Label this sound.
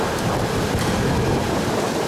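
tram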